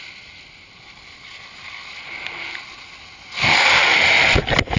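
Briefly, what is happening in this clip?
Stick-mounted firework rocket heard from a camera strapped to its side: a steady hiss from the lit fuse.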